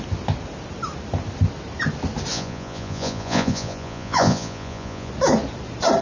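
Cavalier King Charles spaniel puppy giving short, high barks at its own reflection, a few faint ones at first and three louder ones in the second half.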